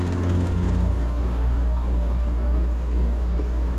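Small piston-engine helicopter's engine and rotor running with a steady low drone, which shifts slightly in pitch about a second in.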